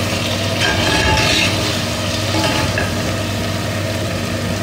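A spatula stirring and scraping a thick tuna roast in a heavy black kadai over a low, steady sizzle, with the loudest scraping about a second in and a small clack of the spatula near the middle.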